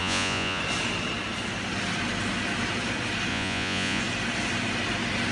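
Steady hum and hiss of aquarium life-support equipment, the water pumps and air lines running the seahorse tanks, with a few soft ticks in the first second.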